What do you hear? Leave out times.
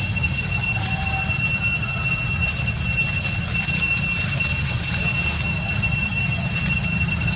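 A steady high-pitched whine over a low rumbling noise.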